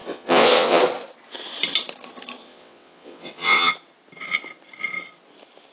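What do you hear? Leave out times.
Close-up sounds of a person eating and drinking: chewing and mouth noises with scattered clicks and knocks of things being handled.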